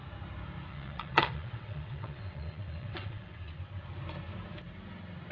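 A few sharp clicks and taps from a mobile phone's small parts being handled, the loudest about a second in, over a steady low hum.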